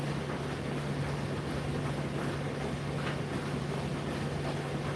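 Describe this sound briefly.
Indesit IDC8T3 8 kg condenser tumble dryer running: a steady low motor hum with an even whirring rush over it and a few faint clicks.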